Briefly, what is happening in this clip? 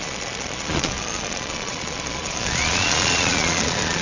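An engine running steadily.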